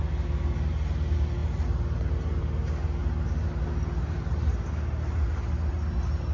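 An engine running steadily at an even speed, a constant low throbbing hum with no change in pitch.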